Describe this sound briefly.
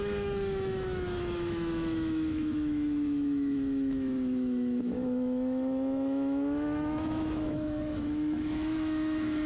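Kawasaki ZX-6R 636 inline-four sportbike engine at high revs on track, its pitch sliding down and back up several times as the rider works the throttle and gears through the corners, over heavy wind rush at the helmet.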